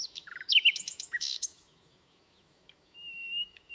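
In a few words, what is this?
songbird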